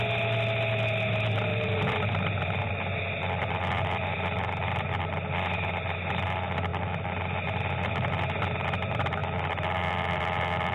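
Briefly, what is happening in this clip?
A car's engine and road noise heard from inside the cabin while driving.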